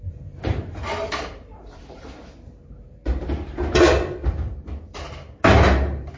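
Dishes and a metal pot knocking and clattering as they are handled at a kitchen sink: a run of separate clanks, the loudest about four seconds in and another sharp one near the end.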